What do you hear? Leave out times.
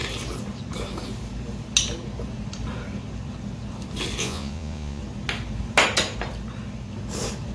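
Ramen broth being ladled with a metal ladle from a large bowl into a small ceramic bowl and sipped.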